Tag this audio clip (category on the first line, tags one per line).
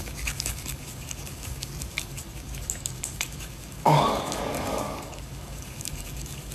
Sound effects > Human sounds and actions
Man
Wet
moans